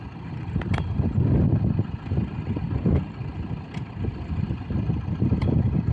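Kubota M6040SU tractor's four-cylinder diesel engine running steadily at low revs while the tractor sits stuck in mud. Five sharp knocks, irregularly spaced, come from a shovel digging mud away from the steel dozer blade.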